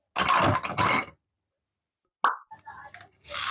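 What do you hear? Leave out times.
Plastic and wooden toy cutting-fruit handled up close: quick clicks and knocks of the hard pieces, and a couple of longer rasping tears as velcro-joined halves are pulled and cut apart with a wooden toy knife.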